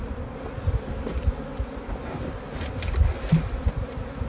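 Honeybees buzzing around an opened hive, a steady hum. A few short knocks of wooden hive parts being handled come about three seconds in.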